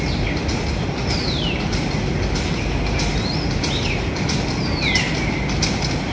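Darjeeling Himalayan Railway narrow-gauge toy train running: a steady rumble with quick clicks from the wheels. Several short, high tones fall in pitch over it, and a steady tone comes in near the end.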